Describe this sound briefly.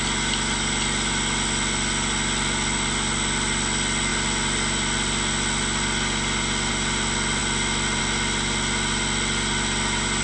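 Bridgeport milling machine running steadily, a constant motor hum made of several steady tones at an unchanging speed.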